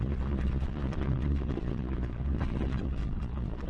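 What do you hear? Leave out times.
HECHT 59399 electric ATV riding over rough, rutted dirt: tyres rumbling and the body rattling and knocking over bumps, with wind on the microphone.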